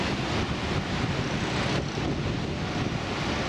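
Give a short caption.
Steady wind rushing over the microphone, a continuous even roar with no distinct events.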